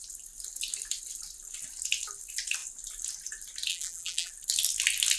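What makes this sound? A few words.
water tap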